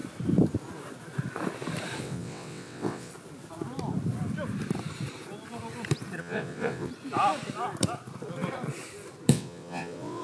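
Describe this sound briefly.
Indistinct shouts and calls of footballers on the pitch, with scattered sharp thuds of a football being kicked on artificial turf.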